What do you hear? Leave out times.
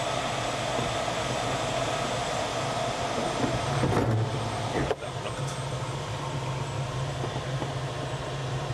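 Steady rush of airflow inside a DG-505 glider's cockpit in flight.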